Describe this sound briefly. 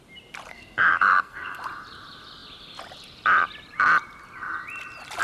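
Red-throated loons giving repeated harsh, croaking calls: the resident pair's territorial warning at an intruding male.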